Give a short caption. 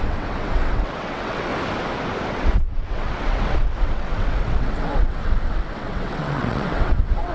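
Rough sea surf washing and breaking against a rocky shore, with strong wind buffeting the microphone.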